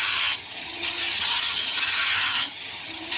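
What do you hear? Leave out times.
Corded angle grinder with a thick cutting disc grinding into a steel plate.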